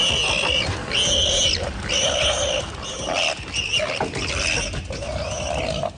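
An animal crying out over and over in high, pitched calls, each about half a second long and coming roughly once a second.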